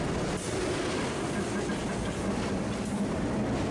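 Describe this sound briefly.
Cuyahoga Valley Scenic Railroad passenger cars rolling past close by, their wheels clacking over rail joints with some faint wheel squeal.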